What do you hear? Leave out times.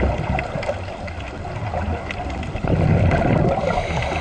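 Scuba diver's exhaled bubbles gurgling, recorded underwater.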